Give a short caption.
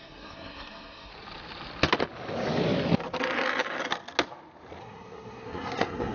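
Skateboard wheels rolling on concrete, the rumble swelling and fading, broken by sharp clacks of the board's tail and trucks striking the concrete.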